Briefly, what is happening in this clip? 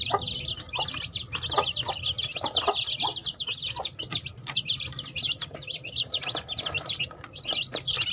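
A brood of chicken chicks peeping nonstop, many high chirps overlapping, with quick taps of beaks pecking at feed in a tray.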